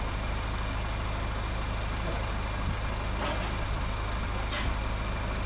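Massey Ferguson tractor engine idling steadily, cold after sitting through the winter. Two light clicks come in the second half.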